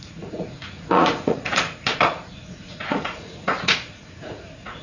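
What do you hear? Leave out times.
Handling noise from a USB to IDE/SATA hard-disk adapter cable and its power supply: a string of clicks and knocks as the plastic connectors and the power brick are picked up and set down on a wooden table.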